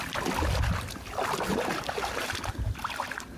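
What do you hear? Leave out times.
Shallow water splashing and sloshing around a wading person's legs as a small boat is pushed off the shore, with wind buffeting the microphone.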